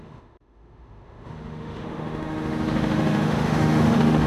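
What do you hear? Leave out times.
Farm machine's engine running, heard from inside its cab.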